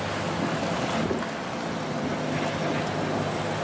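Wind rushing across the microphone over the low, steady running of a Ferrari LaFerrari's V12 engine as the car rolls slowly away.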